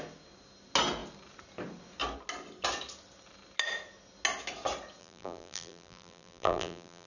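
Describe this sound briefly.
Stainless steel pots, lids and dishes clattering as they are handled at a kitchen sink and stove: a run of irregular knocks and clanks, a few of them ringing briefly.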